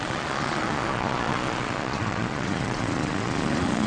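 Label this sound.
scooter engine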